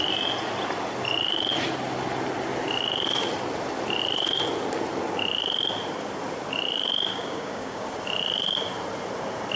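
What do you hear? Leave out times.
Boreal chorus frog calling from the pond.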